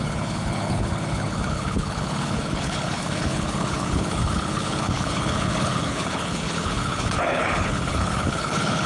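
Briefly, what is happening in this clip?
Homemade V12 engine of a large scale-model Tiger tank, loosely patterned on the Maybach V12, idling steadily.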